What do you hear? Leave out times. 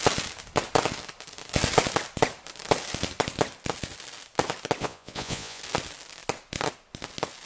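Consumer firework batteries firing a fast, irregular run of bangs and crackling bursts.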